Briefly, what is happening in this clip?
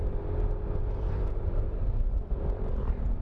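Motor scooter engine running while riding slowly in traffic, its note rising and falling with the throttle over a steady low rumble.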